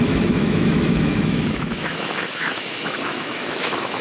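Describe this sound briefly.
Boeing 737-400 cabin noise from a window seat over the wing while taxiing, its CFM56-3C1 engines running at taxi power as a steady low rumble.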